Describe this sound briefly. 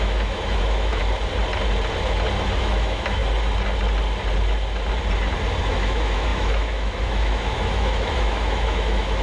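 Road noise of a vehicle driving, heard from beneath it at the front axle: a heavy, steady low rumble with tyre and drivetrain noise.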